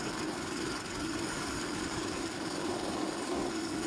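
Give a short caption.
Milling machine running.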